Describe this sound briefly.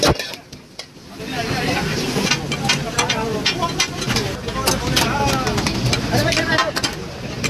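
Minced mutton (keema) with tomatoes frying on a large flat iron griddle, sizzling steadily, with many sharp metallic clicks and clatter.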